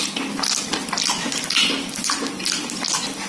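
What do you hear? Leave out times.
Close-up eating sounds.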